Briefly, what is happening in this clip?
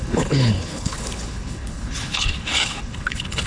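Small clicks and rattles of gear being handled aboard an inflatable kayak, over a steady low wind-and-water noise.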